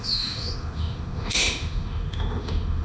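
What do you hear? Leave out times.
Plastic zip ties and a sensor wire being handled and fastened on a bicycle frame.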